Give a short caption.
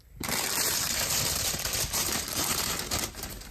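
Food being plated into a ceramic bowl: scattered clinks and knocks of tongs and a spoon against the bowl.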